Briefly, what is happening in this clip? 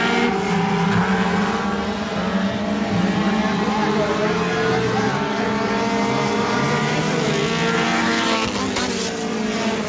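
Several dirt-track race car engines running and revving as the cars circle the oval, their pitch rising and falling lap by lap.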